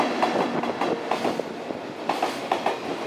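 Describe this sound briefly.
A freight train of container flatcars, led by an EF64 electric locomotive, passing at speed through a station.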